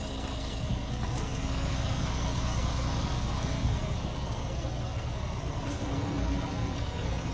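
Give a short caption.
Scania R450's 13-litre six-cylinder diesel idling steadily.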